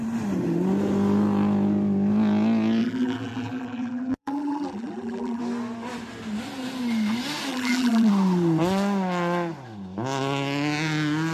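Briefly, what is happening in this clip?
Rally car engines revving hard through tight hairpins, the pitch rising and falling again and again with throttle and gear changes. Several cars pass one after another, and the sound breaks off abruptly where one car's clip gives way to the next.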